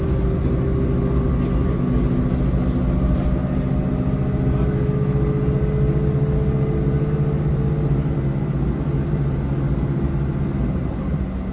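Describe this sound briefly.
Interior of a rear-engined low-entry city bus on the move: the engine and driveline run steadily under road noise, with a faint whine that rises and falls with speed.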